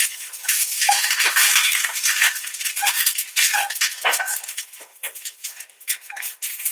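Spatula scraping and tapping against a nonstick frying pan while browned nuggets are turned and pushed around. A run of quick, light scrapes and clicks that thins out past the middle and picks up again near the end.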